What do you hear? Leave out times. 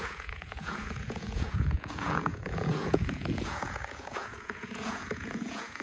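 Footsteps crunching in frozen, frosty snow.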